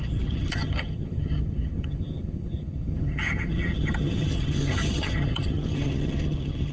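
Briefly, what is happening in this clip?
Wind buffeting an action camera's microphone in flight, a loud, steady low rushing noise.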